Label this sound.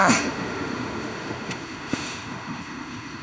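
human groan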